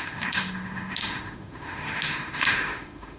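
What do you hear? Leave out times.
Wooden balls clacking and rolling in the tracks of a three-tier wooden cat track toy as a kitten bats at them: irregular clacks and short rolling rattles, with brief pauses between.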